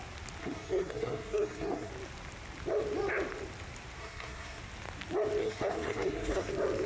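Dog barking in repeated bouts of several barks, alarm barking at a bald eagle perched overhead that it sees as a threat to the lambs.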